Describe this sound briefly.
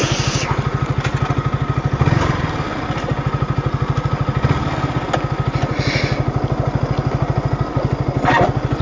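Motorcycle engine running at low revs with a fast, even low pulse.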